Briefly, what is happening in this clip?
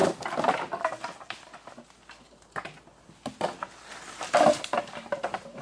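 Cut branches and brushwood cracking and knocking at irregular intervals, with the chops of an axe among them.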